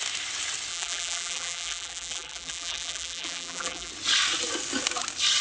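Hot oil and fried chilies in a wok sizzling hard as water is poured in, the sizzle slowly dying down. Near the end a metal spatula scrapes and stirs in the wok a couple of times.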